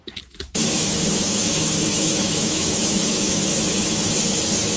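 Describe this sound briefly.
Shower running.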